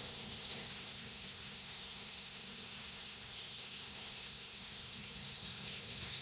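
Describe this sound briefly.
Beef smash burger patties sizzling steadily in a hot pan.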